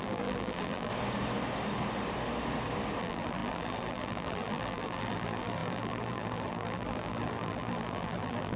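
First ScotRail Class 170 Turbostar diesel multiple unit moving along the platform, its underfloor diesel engines giving a steady low hum under an even rushing noise. Near the end the sound switches abruptly to a deeper rumble.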